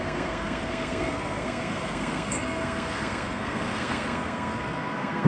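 Steady distant drone of twin WDG4 diesel locomotives working at full notch up a ghat gradient, an even rumble with faint steady tones running through it.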